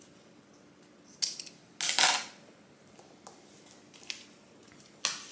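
Scissors cutting through thick twisted rope: a few short crunching snips, the longest and loudest about one and a half seconds in, with lighter handling clicks after it.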